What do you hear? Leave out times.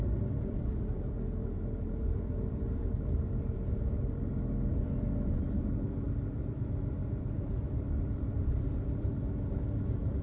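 Mercedes-Benz Citaro city bus riding along, heard from inside.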